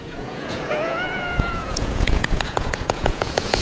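A high, drawn-out vocal call lasting about a second, followed by a quick, even run of about ten handclaps that lasts a second and a half.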